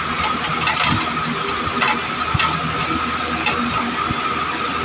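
About six soft, irregular ticks of a spoon against a steel plate as sauce is spread onto a leaf, over a faint steady hum.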